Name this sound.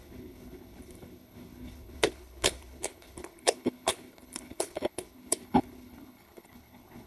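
slime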